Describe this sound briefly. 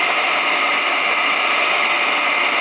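Electric hand mixer running steadily, its beaters whisking beaten eggs as warm milk is added, a constant motor whine with no change in speed.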